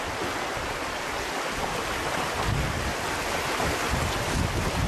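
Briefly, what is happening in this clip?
Fast river water rushing and splashing around a canoe running through riffles.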